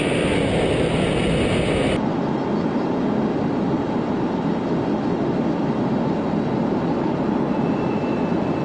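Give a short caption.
A vehicle being driven along a road: its engine runs under a loud, steady rush of road and wind noise, the engine note slowly rising in places.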